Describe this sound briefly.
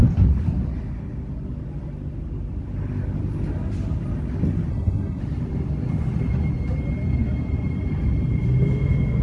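Inside an SMRT C751B metro car: the steady low rumble of the train.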